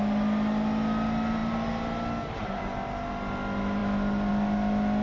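Rally car engine at full throttle heard from inside the cockpit, its revs climbing slowly, with a brief dip about two and a half seconds in as it shifts up a gear before climbing again.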